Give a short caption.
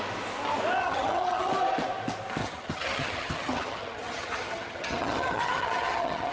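Indoor ice hockey game: players and spectators shouting, with frequent clacks of sticks on the puck and thuds against the boards, echoing in the rink.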